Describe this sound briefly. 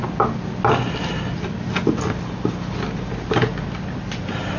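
Handling noise from an AVO 8 analogue multimeter in its case being moved about on a bench: a few sharp clicks and knocks.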